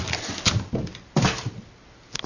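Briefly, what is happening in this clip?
Irregular scratchy rustles and soft thuds of a kitten pouncing and scrabbling on carpet after a feather wand toy that is swished and dragged along the floor, coming in short spurts with brief pauses between.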